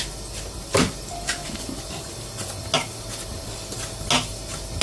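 Hands shaping dough on a stone kitchen countertop: a few sharp knocks, four of them spaced a second or more apart, over a faint steady low hum.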